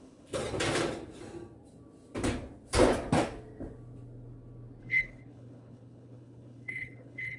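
Oven door opened, a cast iron skillet set inside on the rack, and the door shut, a few clattering knocks with the loudest about three seconds in. Then the range's control panel beeps, once and then three times in quick succession, as the oven timer is set.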